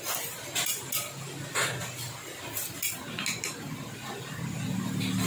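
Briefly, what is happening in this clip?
Metal spatula scraping and clinking against a cast-iron martabak pan as the cooked martabak is lifted out: a handful of sharp clicks over a low hum.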